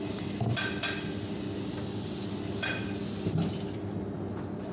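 Metal spoon scooping honey from a glass jar, giving a few light clinks against the glass, over a steady low background hum.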